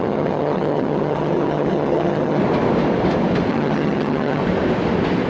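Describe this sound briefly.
Locomotive-hauled passenger train rolling past over the station points.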